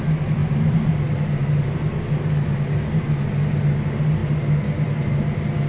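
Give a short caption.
Versatile DeltaTrack 570 tractor's engine running steadily under load, heard from inside the cab as it pulls a grain cart across the field.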